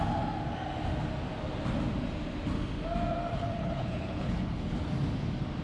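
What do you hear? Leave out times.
A loud, steady machine-like rumble.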